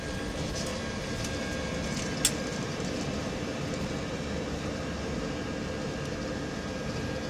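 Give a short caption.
Jet airliner's engines at takeoff power, heard from inside the cabin: a steady, dense rumble with a constant whine over it, through the takeoff roll and lift-off. Three short sharp clicks stand out.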